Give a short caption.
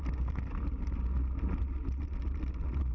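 Wind buffeting a handlebar-mounted action camera's microphone, together with mountain bike tyres rolling fast over a dirt jump trail: a steady low rumble and rushing noise.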